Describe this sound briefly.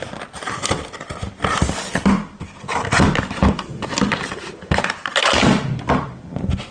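Small cardboard medicine box being opened by hand.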